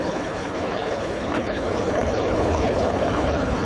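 Airbus A320 jet engines climbing out after takeoff: a steady low rumble that swells slightly about halfway through.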